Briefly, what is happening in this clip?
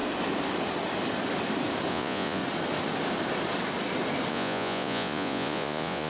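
Freight train of car-carrier wagons running past at speed, a steady loud rumble of wheels on rail.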